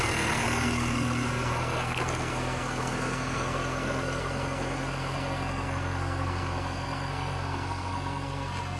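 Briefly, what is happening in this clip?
Diesel engine of a JCB 3DX backhoe loader running steadily.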